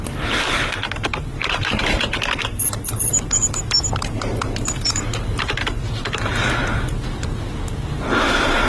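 Quick, uneven clicking of typing on a computer keyboard. A louder noisy whoosh comes about eight seconds in.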